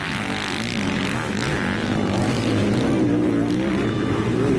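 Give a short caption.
Sidecarcross outfits racing on a dirt track: motorcycle engines revving hard, the pitch climbing and dropping again and again as the throttles open and close through the corners, with several engines overlapping as the outfits pass.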